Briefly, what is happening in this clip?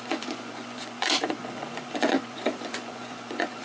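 Irregular small clicks and light knocks of a hand screwdriver driving screws into a metal suitcase latch and of tools being handled.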